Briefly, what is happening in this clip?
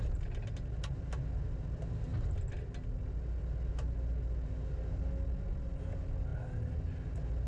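Diesel engine of heavy logging equipment running steadily with a low drone.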